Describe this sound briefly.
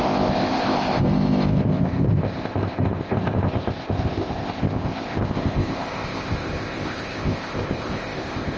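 Fan of a Goodman outdoor air-conditioning condenser with a clogged coil, running steadily with its discharge air rushing over the microphone.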